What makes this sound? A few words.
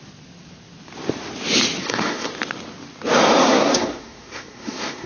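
clothing rustle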